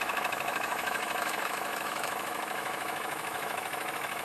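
Electrically heated toy steam engine running steadily with a fast, even beat, turning a line shaft and its belt-driven models.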